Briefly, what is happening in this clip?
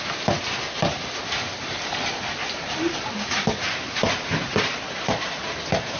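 Hand slapping the side of a football spinning on a fingertip to keep it turning.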